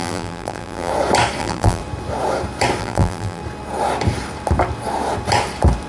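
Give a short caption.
Kitchen utensils knocking, clinking and scraping against pots and dishes while risotto is cooked, in irregular taps.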